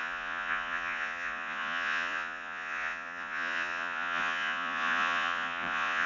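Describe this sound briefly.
Snowboard sliding and carving over choppy, churned-up snow: a faint, steady hiss that swells and eases a little as the board turns.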